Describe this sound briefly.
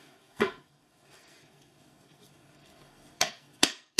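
Claw hammer driving a nail through a plywood seat board into a wooden chair frame. A quick run of about seven blows comes first.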